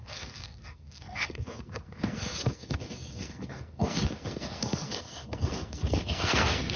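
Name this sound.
plastic wrap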